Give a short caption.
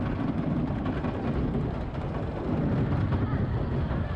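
Wooden roller coaster train rolling along the track, its wheels rumbling and clattering on the wooden structure.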